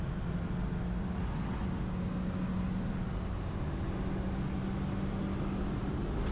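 Fiat Uno 70S's 1.4-litre four-cylinder engine running steadily at cruising speed, heard inside the cabin with its droning note over low road and tyre rumble. One light click about two-thirds of the way through.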